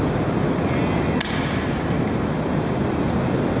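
A single sharp click about one and a half seconds in, from the grease gun's rubber plunger and barrel being handled as the plunger is worked back into the tube, over a steady low hiss.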